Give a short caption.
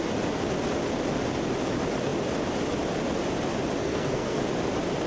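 Steady drone of a Lockheed C-130 Hercules's four turboprop engines and propellers in cruise, heard from inside the aircraft.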